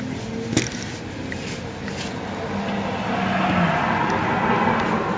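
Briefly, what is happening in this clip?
Hands handling a crocheted yarn motif and plastic crochet hook.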